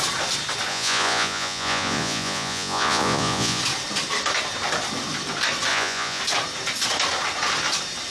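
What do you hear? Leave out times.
Kegel Pin Shine bowling-pin cleaning machine running with a steady hiss, with irregular rubbing and knocks throughout as bowling pins are handled and wiped with a rag.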